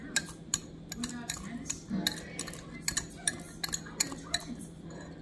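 Light, irregular clicks and clinks of a wire whisk against a measuring cup as the last of the corn syrup is scraped out into the mixing bowl.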